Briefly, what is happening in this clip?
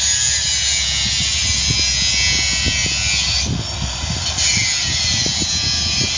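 A power tool cutting.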